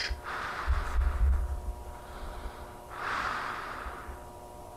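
A man breathing slowly and heavily, two long breaths about three seconds apart, over a faint steady electrical hum, with a low rumble about a second in.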